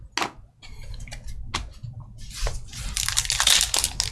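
A few light clicks of trading cards being handled. From about three seconds in, a Panini Prizm retail pack's foil wrapper crinkles and tears as it is ripped open.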